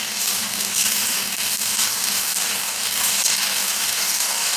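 Coarsely pounded chili and onions sizzling steadily in a frying pan while being stirred, with a single sharp tap about three seconds in.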